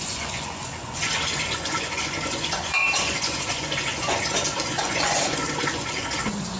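Kitchen tap running into a stainless steel sink while dishes are washed and loaded into a dishwasher rack. There is a sharp clink of dishware about two and a half seconds in and another about five seconds in.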